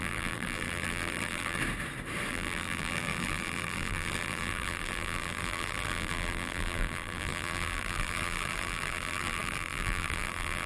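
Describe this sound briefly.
Strong wind blowing over the camera's microphone: a steady rush with low rumble that swells and eases in gusts.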